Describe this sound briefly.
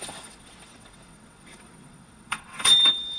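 Handling noise from a Segway Ninebot F40 electric scooter being moved and turned over.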